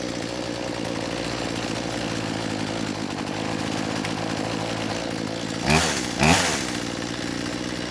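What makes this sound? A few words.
chainsaw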